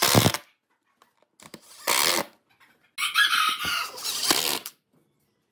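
Cordless drill running in three short bursts as it drives wood screws into a pine board, the third burst the longest.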